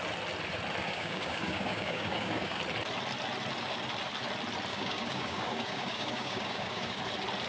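Steady sizzling hiss of milkfish pieces cooking in a garlic butter and chili sauce in the pan.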